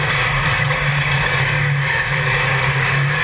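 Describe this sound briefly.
Dirt modified race car's V8 engine heard from inside the cockpit, running loud and steady under racing load, its pitch rising and falling as the throttle comes on and off through the turns.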